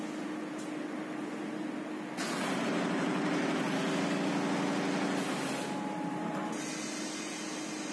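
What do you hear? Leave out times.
Vertical cold box core shooter running through a cycle: a steady machine hum, a few knocks as the core box tooling clamps and moves, and several hissing blasts of compressed air.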